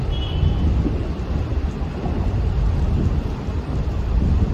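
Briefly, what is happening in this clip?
A 1956 Ford F100 pickup's engine running at idle, a low steady rumble.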